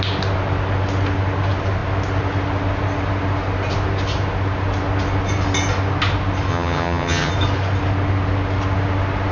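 Steady machine hum from an electric motor running, with scattered light clicks and clinks.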